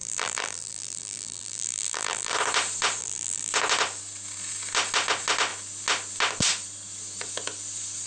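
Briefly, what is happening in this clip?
High-voltage sparks from a TV flyback transformer with tripler, at about 20 kV, arcing across a pencil-graphite patch on paper. Irregular sharp snaps and crackles come singly and in quick clusters over a steady high whine.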